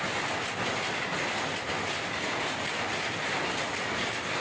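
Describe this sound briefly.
Jacquard power looms running, a loud, steady, rapid mechanical clatter without pause.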